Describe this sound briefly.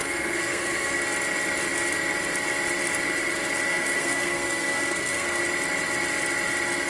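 Eldorado M75-1061 gun drilling machine's spindle running at about 3,000 rpm while the gun drill feeds through the body of the hole. It makes a steady high whine over a mechanical hum, with no change in speed.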